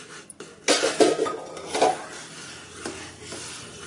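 Flat metal spatula stirring semolina into boiling water in a kadhai, scraping against the pan, with a few louder sharp sounds between about one and two seconds in.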